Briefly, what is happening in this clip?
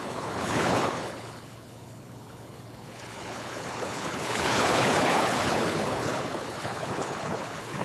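Sea surf breaking on a sandy beach.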